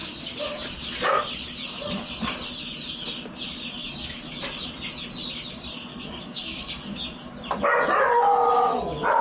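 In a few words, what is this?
rooster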